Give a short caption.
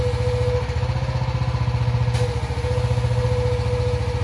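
Honda petrol engine driving a 3,600 PSI pressure washer, running at a steady speed while water jets from the lance.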